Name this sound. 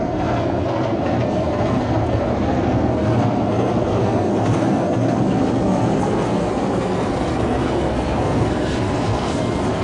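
freight train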